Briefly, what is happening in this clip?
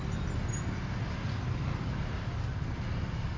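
Steady street traffic noise with a continuous low engine rumble from passing motor vehicles.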